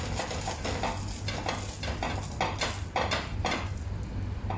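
Knife sawing through a pan-toasted sandwich: a run of crisp, rasping strokes as the blade cuts the toasted crust, quickest about halfway through, with light clinks of the blade against the pan.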